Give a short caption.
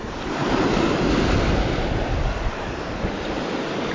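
Waves breaking on a Lake Huron pebble shore.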